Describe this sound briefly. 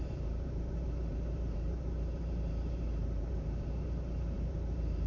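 Car engine and cabin noise running steadily, heard from inside the car as an even low rumble.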